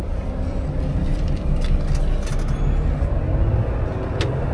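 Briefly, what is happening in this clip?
Volvo FH truck's six-cylinder diesel engine running steadily at low speed as the truck manoeuvres, heard inside the cab as a low rumble with occasional clicks and rattles.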